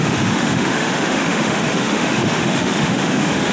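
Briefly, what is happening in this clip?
Steady ocean surf with wind buffeting the microphone.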